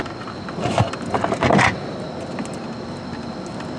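A hand wire stripper-crimper working on an automotive wire: a sharp click just after the start, a few light clicks about a second in, then a louder short rasp of the jaws cutting and pulling insulation.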